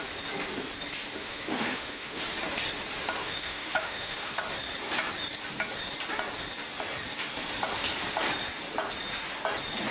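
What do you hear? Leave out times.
Braher Medoc band saw running and cutting through fish: a steady hiss of the blade with many clicks and knocks.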